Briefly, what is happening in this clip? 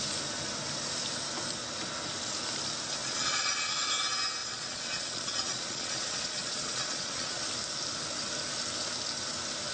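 Crankshaft grinding machine grinding a connecting-rod journal under coolant.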